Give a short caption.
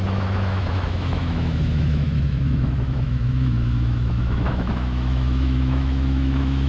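Motorcycle engine climbing a steep winding road, its pitch rising under throttle several times and dropping back at each gear change, with a steady rush of wind.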